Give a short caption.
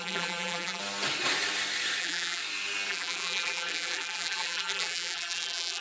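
DeWalt cordless reciprocating saw cutting through the sheet-steel top of a gun safe, running steadily.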